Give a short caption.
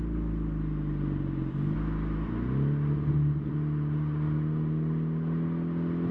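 Turbocharged 2.0-litre four-cylinder of a Stage 2 VW Golf GTI Mk6 with a 3-inch catless downpipe and Magnaflow cat-back exhaust, heard from inside the cabin while driving. The exhaust note climbs in pitch as the car accelerates and falls back sharply several times at gear changes.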